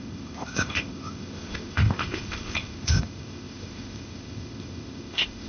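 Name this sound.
torque wrench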